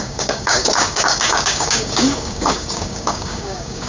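A few people clapping briefly: scattered claps that are densest in the first two seconds and thin out by about three seconds in.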